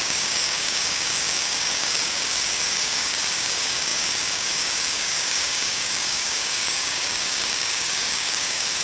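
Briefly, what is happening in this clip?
Compressed air hissing steadily out of a pistol-grip air blow gun as the compressor's air tank, with the auxiliary tank clamped off, empties.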